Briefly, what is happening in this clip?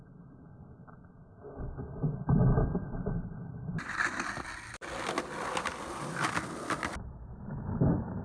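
Skateboard wheels rolling on asphalt, broken by sharp clacks and slams of the board popping and landing on flip tricks.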